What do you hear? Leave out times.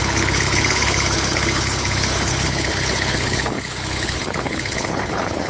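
The engine of the open vehicle being ridden across grass, running steadily under way as a continuous low drone.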